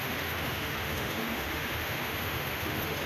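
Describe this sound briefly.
Steady rain falling on wet pavement, an even hiss that holds unchanged, with scattered individual drops striking close by.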